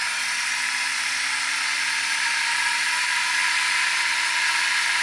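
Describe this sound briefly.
Homemade belt speed-increase drive spinning up: a 120-volt DC motor drives, through two belt stages, an old VCR head drum on ball bearings. The whirring whine grows steadily louder and slowly climbs in pitch as the drum gains speed.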